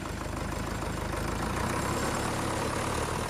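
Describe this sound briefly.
Ford 861 tractor's freshly rebuilt four-cylinder diesel engine running steadily as the tractor drives along a gravel trail pulling a box grader.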